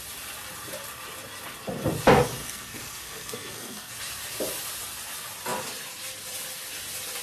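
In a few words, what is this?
kitchen sounds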